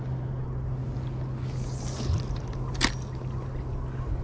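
A steady low hum over a wash of wind and water noise, with one sharp click about three seconds in.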